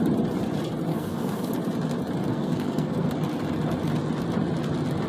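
Steady running noise of a car heard from inside the cabin, engine and road noise with no distinct events.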